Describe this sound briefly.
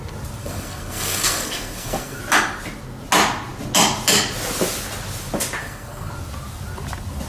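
A handful of sharp knocks and clunks of hard objects being handled in a small, echoing room.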